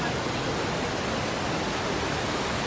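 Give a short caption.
The Rhine Falls rushing: a loud, steady noise of falling water.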